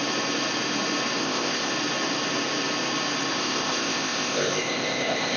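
Right-side spindle of a 1994 Wasino TH-10 CNC lathe running at 3,500 RPM, a steady whine of several even tones that sounds healthy. Near the end its high tone drops in pitch as the spindle is slowed down.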